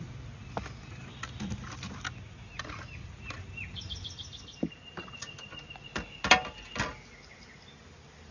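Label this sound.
grater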